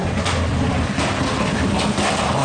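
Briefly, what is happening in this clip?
Ford Sierra Cosworth Group A rally car's turbocharged Cosworth YB four-cylinder engine revving hard, its pitch climbing and dropping through gear changes, with a few sharp cracks from the exhaust.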